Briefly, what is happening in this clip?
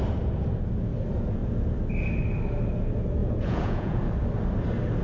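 Ice hockey game sound: a steady low rumble through the rink, broken by several short scraping hisses of skates on the ice.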